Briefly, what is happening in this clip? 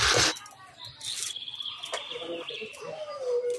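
Chicken pieces frying in oil in a wok.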